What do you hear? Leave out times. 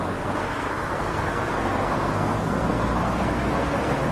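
Aquarama Stargate S111 gantry car wash spraying a car with high-pressure water jets: a loud, steady rushing hiss with a faint low machine hum underneath.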